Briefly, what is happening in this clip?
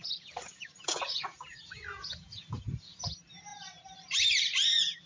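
Grey francolin (dakhni teetar) chicks peeping and chirping continuously in quick short notes.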